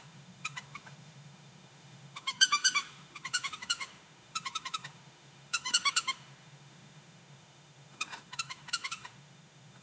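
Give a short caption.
Maine Coon cat making short, pitched chirping trills in several separate bursts, over a faint steady low hum.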